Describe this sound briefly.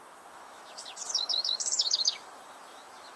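Small songbirds singing short, rapid trilled phrases, several times over.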